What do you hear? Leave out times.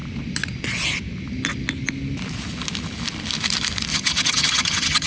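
Gas camping stove burning steadily under a pot of boiling instant noodles.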